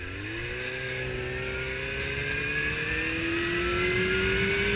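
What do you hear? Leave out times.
Suzuki GSX-R750 inline-four engine pulling away and accelerating, its pitch rising in steps through the gears.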